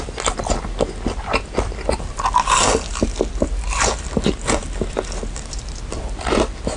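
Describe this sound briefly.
Crunching and chewing of Korean deep-fried squid (ojingeo twigim) in a thick, crispy batter: a steady run of crisp crunches with a few louder bites now and then, between stretches of chewing the chewy squid inside.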